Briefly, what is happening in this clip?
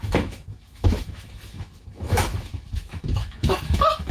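English Springer Spaniel puppies scuffling and playing on a mat over a chequer-plate floor: irregular knocks, thumps and scrabbling.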